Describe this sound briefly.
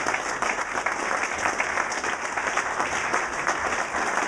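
Audience applauding: a few scattered claps.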